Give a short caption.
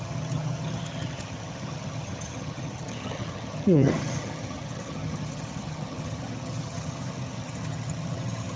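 Butane torch lighter lighting a cigar.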